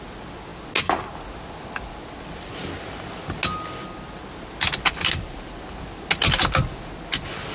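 A single sharp shot from a .22 BSA Super 10 pre-charged air rifle about half a second in, then several groups of short metallic clicks and clacks over the following seconds.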